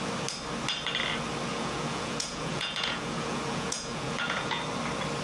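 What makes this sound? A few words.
hammer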